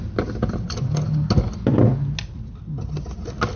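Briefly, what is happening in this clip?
Screwdriver and hands working on the metal chassis of a dbx 1BX signal processor: irregular clicks, taps and knocks as screws are undone and the cover and panels are handled.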